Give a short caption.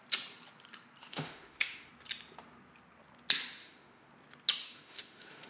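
Close-miked eating of instant noodles and beef kielbasa sausage.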